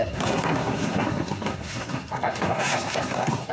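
Crinkling and rustling of a black plastic polybag of soil being handled, with indistinct voices talking at times.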